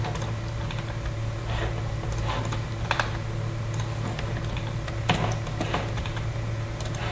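Scattered, irregular clicks of a computer keyboard and mouse in use, over a steady low hum.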